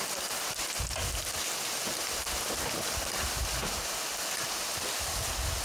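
Ciuruși (fried-dough pastries) deep-frying in hot oil in a pan: a steady sizzle with scattered crackles and pops, and a few sharper clicks about a second in.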